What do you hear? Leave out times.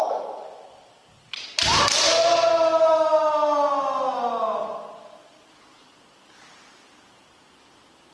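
Kendo kiai: long shouts that fall in pitch.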